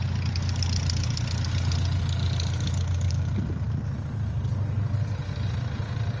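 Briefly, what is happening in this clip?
Paramotor engine running steadily at low throttle.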